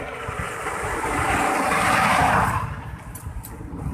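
A motor vehicle passes close by on the road. Its tyre and engine noise swells for about two seconds, peaks, then quickly falls away, over a low, uneven rumble.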